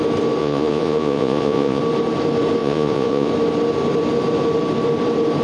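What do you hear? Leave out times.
SNCF gas-turbine turbotrain running with its turbine engine: a steady whine over a broad rushing noise.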